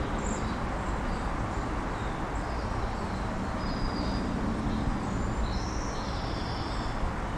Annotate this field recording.
end of washing machine cicle - as a part of most annoying sounds - part 1.